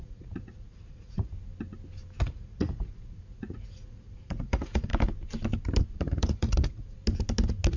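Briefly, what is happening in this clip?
Typing on a computer keyboard: irregular runs of quick keystrokes broken by short pauses.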